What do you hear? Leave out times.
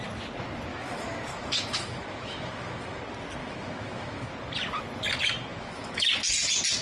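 Budgerigars chirping and squawking in short calls: a few scattered calls.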